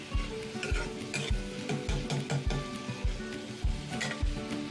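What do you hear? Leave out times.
Onion-tomato spice masala frying and sizzling in oil in a steel kadai, while a metal spoon scrapes and knocks against the pan as it is stirred.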